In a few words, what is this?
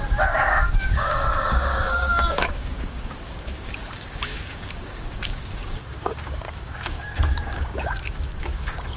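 rooster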